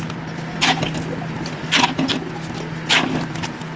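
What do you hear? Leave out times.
A cooking utensil scraping and clinking against a metal wok and a stainless steel tray as cooked chicken in sauce is ladled across.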